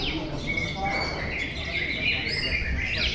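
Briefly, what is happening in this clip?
Many caged contest songbirds singing at once: a dense, unbroken chorus of rapid chirps and quick whistled sweeps.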